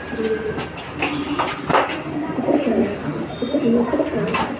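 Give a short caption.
Feral rock pigeons cooing in low, throaty calls while they fight, with wing flapping and sharp wing slaps.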